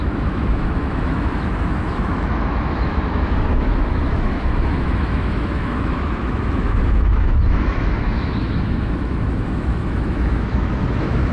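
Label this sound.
aircraft engine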